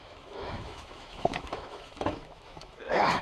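Mountain bike riding over roots on a rough, eroded trail: scattered knocks and clicks from the bike and the rider's hard breathing. Near the end comes a loud sigh as he fails to clear the section.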